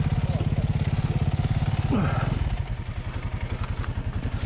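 Motorcycle engine idling with a steady, even beat, dropping a little in level just under three seconds in; a brief voice sound is heard a little after two seconds.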